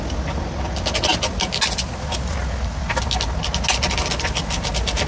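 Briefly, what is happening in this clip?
Ratchet wrench clicking in rapid, even runs as the handlebar riser clamp bolts are turned out, with a few sharp metal knocks of tool on bars in between.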